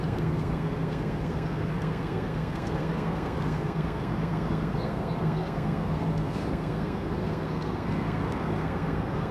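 Steady low drone of a passing cargo ship's engines, with an even hum at one pitch over a broad rumble. A couple of faint high chirps come in about halfway.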